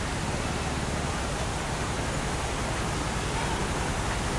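Steady rushing of river water flowing fast over rocks.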